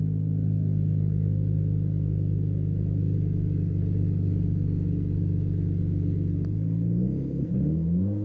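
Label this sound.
car exhaust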